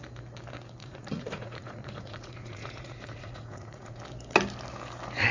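Sauce-coated fish cakes and vegetables being stirred in a pot, with soft wet squelching and faint ticks of the utensil against the pot. There is one sharp knock about four seconds in, over a steady low hum.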